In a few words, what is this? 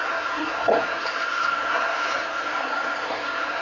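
handling knocks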